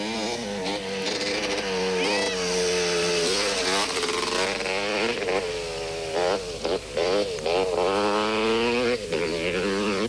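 Off-road motorcycle engine revving hard under load, its note rising and falling with the throttle and dipping briefly several times.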